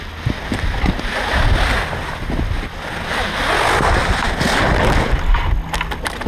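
Climbing boots scuffing and knocking on loose rock, with gear clicking, as a climber downclimbs. A rushing noise swells twice, loudest just after the middle, and sharp clicks come thick near the end.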